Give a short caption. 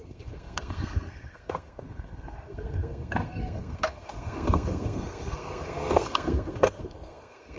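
Urethane skateboard wheels rolling over concrete skatepark surfaces, the rolling noise swelling and easing as the rider carves. Sharp clacks of the board hitting the concrete come through it again and again.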